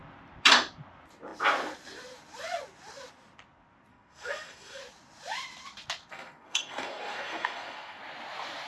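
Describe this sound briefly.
Flatbed cargo straps being released and pulled off over the tarped load.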